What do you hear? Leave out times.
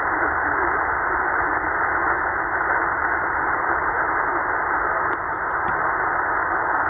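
Sihuadon D-808 shortwave receiver's speaker playing steady static and hiss from the 20-metre amateur band in upper sideband, with no clear station. The narrow 2.2 kHz filter cuts the sound off above about 2 kHz, giving it a thin, muffled tone.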